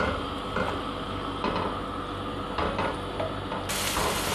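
Sliced onions being stirred in oil in a non-stick pan with a silicone spatula: irregular scrapes and knocks of the spatula against the pan over a light sizzle as the onions are sautéed.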